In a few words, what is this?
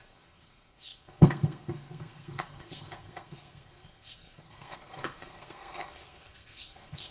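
bird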